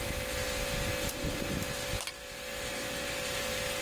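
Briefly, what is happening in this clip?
Air compressor running with a steady hum while a gravity-feed spray gun hisses.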